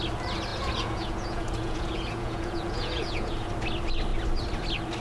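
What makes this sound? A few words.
birds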